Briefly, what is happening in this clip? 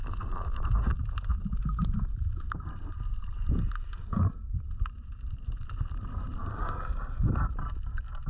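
Underwater water noise heard through a diving camera's housing.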